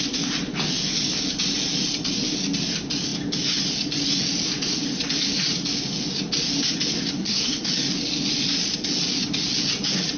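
Aerosol spray-paint can hissing in a string of short bursts with brief breaks between them.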